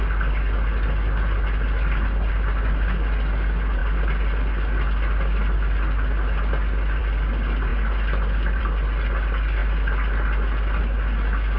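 Steady hiss from a security camera's microphone, with a constant low hum beneath it.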